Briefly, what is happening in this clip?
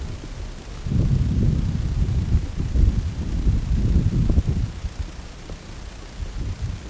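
Wind rumbling on the microphone, rising and falling in gusts.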